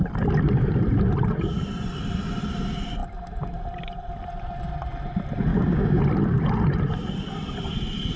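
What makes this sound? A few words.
diver breathing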